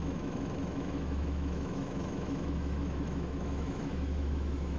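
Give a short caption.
A vehicle engine running steadily close by.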